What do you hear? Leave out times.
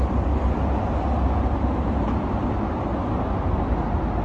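Steady noise of heavy traffic on a busy multi-lane highway, with a deep low rumble throughout.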